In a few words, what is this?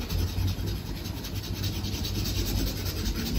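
pencil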